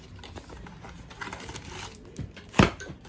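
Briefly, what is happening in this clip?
Cardboard packaging being handled: the stiff black cardboard insert of a laptop box lifted and shifted.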